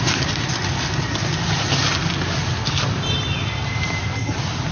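Outdoor ambience of scattered clicks and rustles, like movement over ground or leaves, with a couple of brief high squeaks or chirps a little after the middle.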